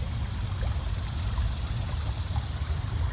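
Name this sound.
creek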